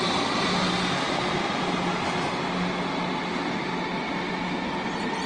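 Comeng electric suburban train pulling away and receding: its running noise, with a steady low hum, slowly fades as it moves off down the line.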